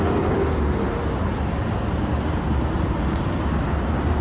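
Steady low rumble with a hiss over it: wind on the phone's microphone and tyre noise as an electric scooter rolls along brick paving.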